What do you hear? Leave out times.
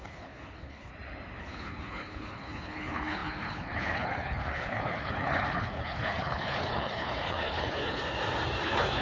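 Boeing KC-135R Stratotanker's four CFM56 (F108) turbofan jet engines in a low flypast.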